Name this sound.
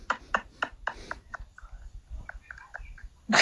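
clicks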